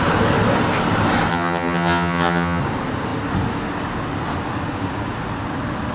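A car driving: steady road and engine noise with a low rumble.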